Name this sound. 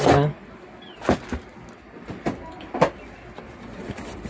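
cardboard box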